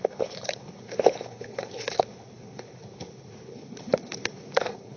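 Bare hands scraping and pressing loose clay soil around a cut plastic oil container sunk in a hole, giving a few sharp crunches and crackles, about a second and two seconds in and twice more near the end.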